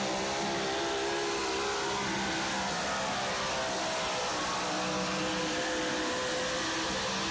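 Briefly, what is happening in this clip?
A tractor-pull puller's engine running flat out, very loud, its pitch wavering as it works under load.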